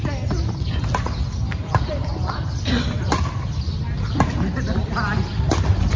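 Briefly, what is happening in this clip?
Badminton rackets hitting a shuttlecock in a rally.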